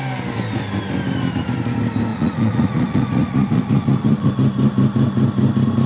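Mazda 13B bridgeport rotary engine coming down off a rev, its pitch falling over the first couple of seconds, then settling into a choppy, pulsing idle at around 2000 rpm.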